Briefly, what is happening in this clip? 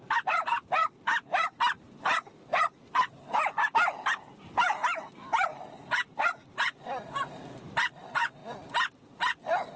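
A Bichon Frise puppy and an adult Bichon Frise barking at each other while play-fighting, in fast runs of short, sharp barks.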